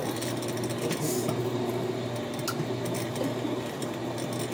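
Electric can opener motor running steadily on a can, a low hum with a few light clicks.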